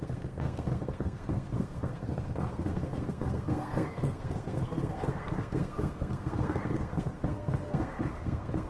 Formosa Boulevard Station, Kaohsiung City - Hand luggage
Hand luggage, Frog broadcasting, Sony PCM D50
高雄市 (Kaohsiung City), 中華民國, 5 April 2012, 23:21